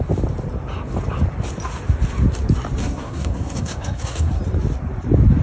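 Soft, irregular rustling and footfalls in grass and dry leaves as a dog moves about, getting louder near the end.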